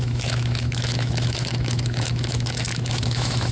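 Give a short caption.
Thin clear plastic bag crinkling and rustling as it is torn open by hand and a small beanbag plush toy is worked out of it, in irregular bursts of rustling.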